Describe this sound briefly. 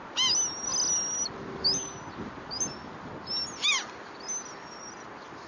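Gulls calling: bouts of short, high-pitched cries.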